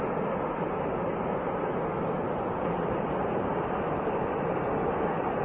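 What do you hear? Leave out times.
Steady rumbling noise of a rockslide, rock and debris pouring down a mountain slope.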